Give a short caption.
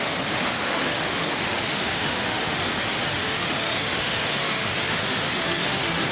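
Flash-flood torrent of muddy water pouring down a steep rocky channel over boulders: a loud, steady rushing of water.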